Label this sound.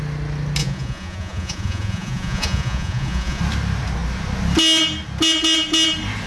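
car horn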